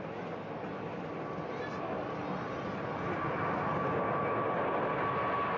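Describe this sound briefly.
Airliner jet engines at takeoff power. First an Airbus A320 runs on the runway.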